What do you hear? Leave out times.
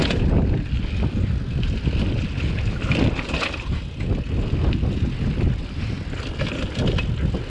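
Hardtail cross-country mountain bike descending a dirt trail: a continuous rumble of wind on the microphone and tyres on dirt, with many short knocks and rattles from the bike over bumps.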